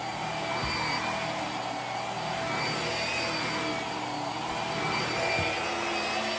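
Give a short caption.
Hart corded upright vacuum cleaner running steadily as it is pushed over carpet, its motor giving a steady whine over the airflow.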